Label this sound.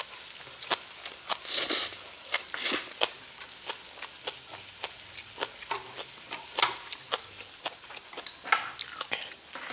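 sizzling meat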